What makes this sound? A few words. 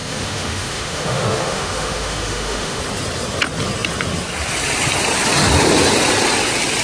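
ocean waves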